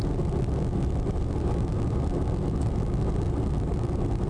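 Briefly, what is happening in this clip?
Steady road and engine noise inside a moving car: a low, even rumble of tyres and engine with a faint hum, unchanging throughout.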